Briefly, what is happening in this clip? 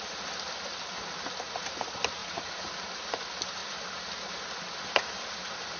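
Scattered sharp taps and clicks of ice axes and crampons biting into waterfall ice, over a steady hiss.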